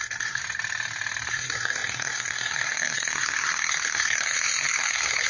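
Toy pop-pop steam boat, its water-filled boiler heated by a small candle, running with a fast, even putt-putt burr that grows a little louder.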